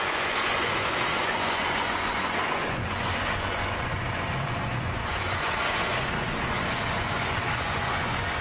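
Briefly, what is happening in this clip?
Cummins diesel engine of a Ford Dentside truck running.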